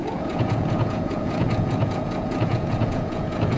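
Electric domestic sewing machine running steadily, sewing a buttonhole stitch around a fabric appliqué on a slow speed setting.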